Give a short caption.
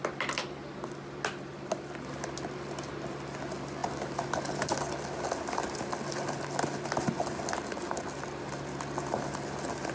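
A stick stirring slime in a clear plastic tub.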